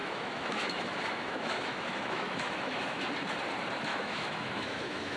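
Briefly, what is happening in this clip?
Freight wagons rolling past close by, wheels clacking rhythmically over rail joints amid a steady rumble of running gear.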